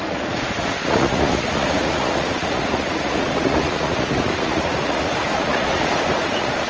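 Ocean surf washing and breaking over a rock shelf, a steady rushing wash with no distinct crashes, with wind buffeting the microphone.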